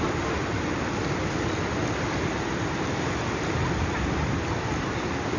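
Floodwater rushing down a street in a steady, loud roar.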